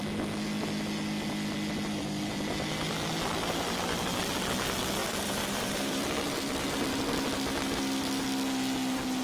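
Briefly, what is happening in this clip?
Motorcycle engine running under way at cruising speed, its pitch falling and rising again a few times as the throttle changes, with a steady rush of wind and road noise.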